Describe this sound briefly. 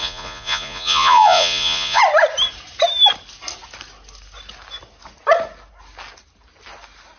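A dog whining and barking at intervals.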